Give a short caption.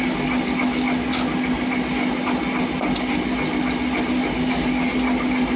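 A steady machine hum, low in pitch, runs throughout. Over it come faint scattered clicks and smacks of someone eating rice and curry by hand.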